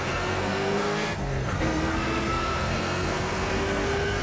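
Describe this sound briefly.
Pontiac Trans Am engine pulling hard under wide-open acceleration, heard from inside the cabin.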